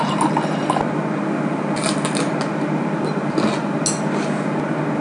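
Chopsticks clicking together and tapping on a plate in a few small, scattered clicks, the sharpest about four seconds in, over a steady low hum.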